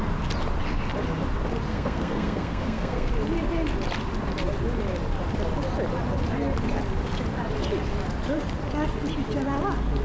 Levoča, Levoča, Slovakia - Morning on Master Paul's Square
Quiet sunny morning on Master Paul's Square in Levoča. A mess in nearby St. Jacob's church is comming to an end - church doors open, people are walking home and chatting.
Prešovský kraj, Východné Slovensko, Slovensko, 15 September 2021